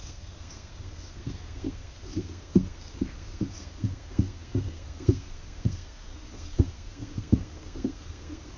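A run of dull low thumps and knocks, about two a second for several seconds, from barn owls and their chicks shifting and tugging at prey on the floor of a wooden nest box, over a low steady hum.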